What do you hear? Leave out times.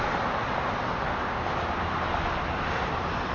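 Airplane engines running as aircraft move at the airport.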